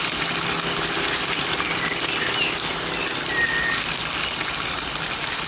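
Steady outdoor ambience: an even rushing hiss with a few faint bird chirps in the middle.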